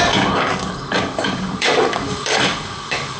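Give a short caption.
Diced onions being tipped and scraped into a stainless-steel saucepan of oil: a run of knocks and clatters.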